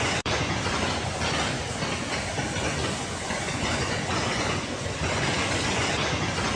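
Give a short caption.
Waterfall in full flood: a muddy torrent pouring over rock and surging through the channel, making a loud, steady rushing noise.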